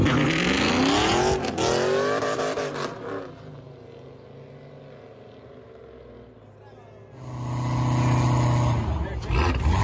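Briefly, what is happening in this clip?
Street drag-race launches.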